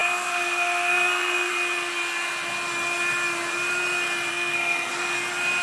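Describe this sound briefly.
CLEANmaxx cordless cyclone handheld vacuum running steadily with a constant motor whine over a hiss of suction, its small nozzle working over a carpeted car floor mat.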